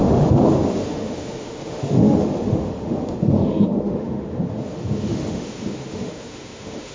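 Thunder rumbling in three heavy swells over a steady hiss of rain, dying away toward the end.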